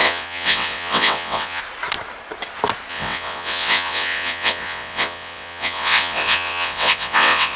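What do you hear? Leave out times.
Close-up handling noise: irregular sharp clicks and plastic crinkling.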